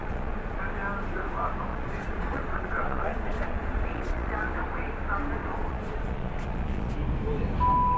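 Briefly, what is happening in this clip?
Delhi Metro train at a station.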